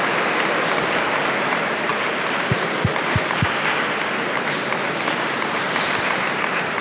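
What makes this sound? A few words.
applause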